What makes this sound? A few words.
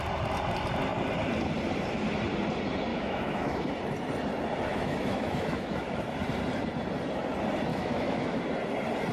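diesel train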